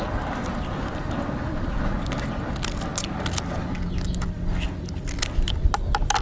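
Scissors snipping through a raw mantis shrimp's shell: a run of sharp, crisp clicks and crunches that come thickest near the end, over a steady low rumble.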